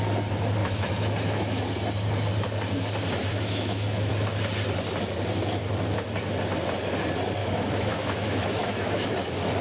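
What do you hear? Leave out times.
Passenger coaches rolling past at speed, their wheels clicking over the rail joints.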